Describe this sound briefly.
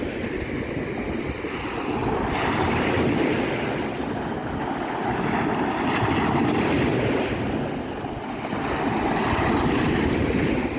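Small waves lapping and breaking on a sandy beach.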